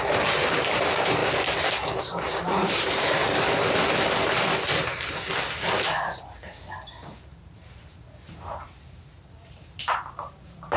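Rustling and crinkling from hands working with soil and plastic containers for about six seconds, then much quieter, with two sharp knocks near the end.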